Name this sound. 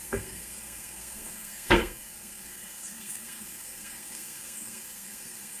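frying pan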